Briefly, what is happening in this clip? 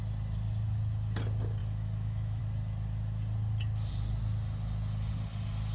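A motor runs with a steady low hum.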